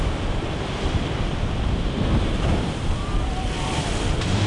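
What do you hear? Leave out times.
Rough sea surf breaking and washing ashore in a continuous hiss, with strong wind rumbling on the microphone.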